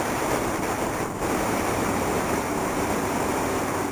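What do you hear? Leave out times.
Motorcycle engine pulling away.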